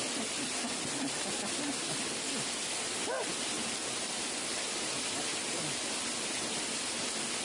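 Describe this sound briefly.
Small waterfall pouring onto rocks close by: a steady, even rush of falling water.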